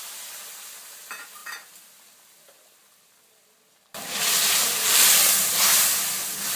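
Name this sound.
sizzling food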